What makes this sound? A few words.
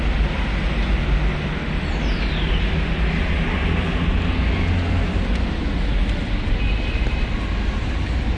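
rumble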